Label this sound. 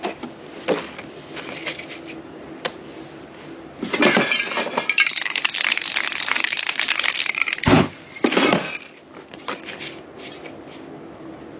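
spray paint can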